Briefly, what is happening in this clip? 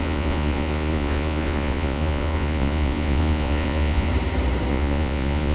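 Kobelco SK200 hydraulic excavator's diesel engine running steadily under load as it digs and lifts a bucket of mud.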